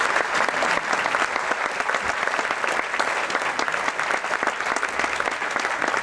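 Audience applauding steadily: many hands clapping, greeting a prize-winner being called out.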